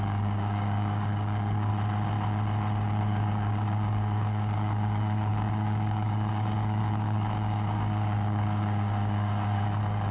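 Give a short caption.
Suzuki Bandit 1200's inline-four engine heard from on board while riding.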